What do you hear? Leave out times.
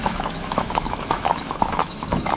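Horses' hooves clip-clopping steadily on a tarmac lane. A car drives slowly past them.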